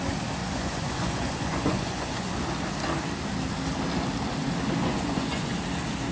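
Excavator's diesel engine running steadily in the distance, a low rumble with a faint held hum, with a couple of faint clanks, one at the start and one about one and a half seconds in.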